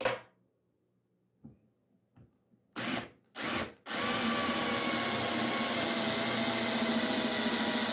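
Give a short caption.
Electric drill running a restored twist drill bit into a wooden beam: two quick blips of the trigger.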